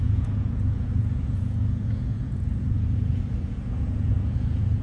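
Steady low engine hum, an even deep drone that holds unchanged throughout.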